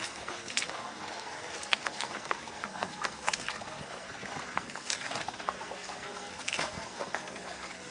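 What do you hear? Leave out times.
A boatman paddling a woven bamboo coracle.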